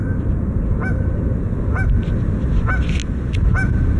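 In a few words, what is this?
goose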